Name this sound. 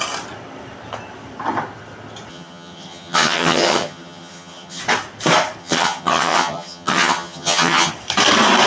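trowel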